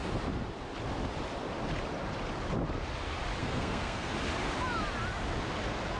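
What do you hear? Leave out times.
Small waves breaking and washing up the sand at the water's edge, with wind buffeting the microphone as a steady low rumble.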